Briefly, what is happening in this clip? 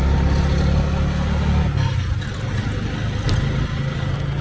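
Three-wheeled mototaxi (caponera) engine running as it drives, heard from the passenger seat of the open cab.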